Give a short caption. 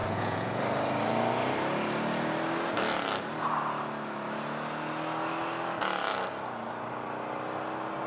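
Cars leaving one after another with engines revving and accelerating hard, each run rising in pitch as it pulls away, the sound changing abruptly several times between cars. It opens with a Dodge Challenger accelerating out onto the road.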